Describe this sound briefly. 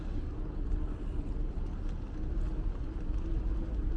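Wind rumbling on the microphone of a moving bicycle over steady road and tyre noise, with a faint steady hum underneath; a few short hissy stretches come and go.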